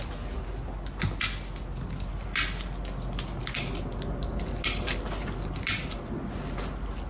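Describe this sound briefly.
Bonsai scissors snipping cedar twigs as the branches are thinned.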